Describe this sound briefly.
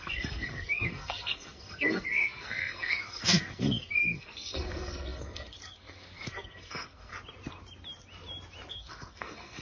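Central Asian Shepherd puppies play-fighting.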